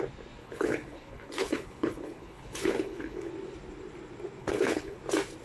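Short plastic clattering knocks from a cat batting at a three-tier plastic ball-track tower toy, about half a dozen irregularly spaced.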